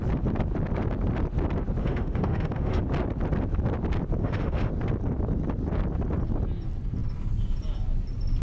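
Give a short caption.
Steady road and engine rumble inside a moving passenger van, with wind buffeting the microphone.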